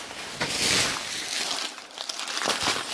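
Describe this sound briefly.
Bubble wrap crinkling and rustling in uneven bursts as it is pulled off a refrigerator.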